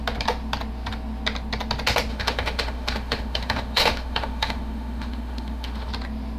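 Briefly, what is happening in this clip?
Computer keyboard being typed on: irregular key clicks in quick runs.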